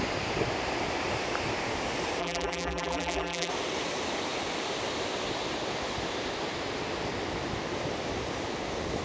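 Steady rushing of a mountain creek's water, even and unbroken, with an uneven low rumble of wind on the microphone.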